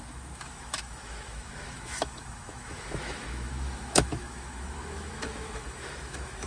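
Plastic switch clicks from the overhead console map-light buttons of a 2020 Ford Expedition being pressed, a few light clicks with one sharp click about four seconds in, over a steady low rumble.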